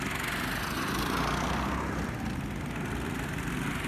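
Several go-kart engines buzzing as the karts race past, the pitch wavering as they rev, loudest about halfway through.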